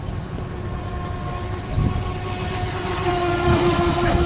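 Brushless electric motor of a radio-controlled speedboat running at speed with a steady, high whine that grows louder as the boat passes close, about three seconds in.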